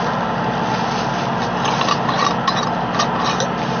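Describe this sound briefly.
Airbrush being cleaned.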